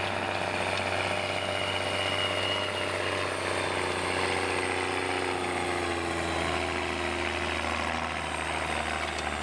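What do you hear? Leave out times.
Belarus MTZ-3022 tractor's diesel engine running steadily under load while pulling a disc harrow through the soil, with a thin high whine over the engine for most of the time.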